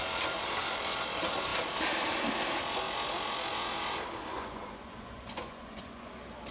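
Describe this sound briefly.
Vacuum coffee powder packing machinery running with a dense hissing clatter.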